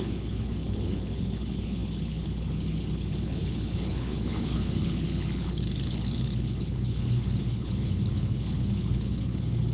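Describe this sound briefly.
Front-wheel-drive dirt-track race cars' engines running at low speed on a cool-down lap, a steady low rumble that grows slowly louder.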